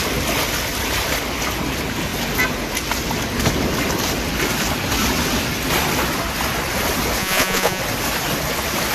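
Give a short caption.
Steady rushing wash of rainwater running over a wet street after a downpour.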